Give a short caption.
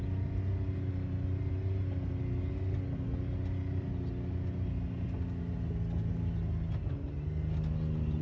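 Side-by-side UTV engine running under varying throttle, heard from inside the open cab; its pitch climbs and dips several times.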